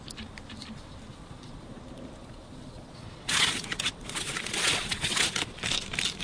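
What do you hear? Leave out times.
Aluminium foil crinkling and rustling in several bursts as a fish is handled and cut with a knife on it.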